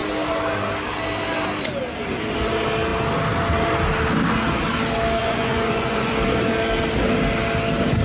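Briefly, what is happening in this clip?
Shark DuoClean upright vacuum cleaner running steadily with a constant motor whine as it is pushed across the floor, first over carpet and later over hardwood.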